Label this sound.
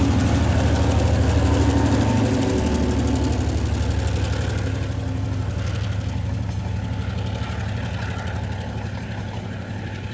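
freight train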